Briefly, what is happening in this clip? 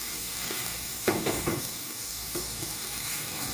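Steady hiss from a brake parts washer and its air line.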